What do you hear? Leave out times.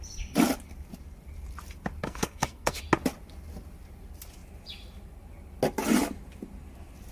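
A hand scoop scraping into sandy soil in a wheelbarrow and tipping it into a bin: scattered scrapes and clicks.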